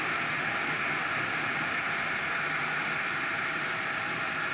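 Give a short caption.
Kymco Agility City 125 cc scooter riding at about 60 km/h.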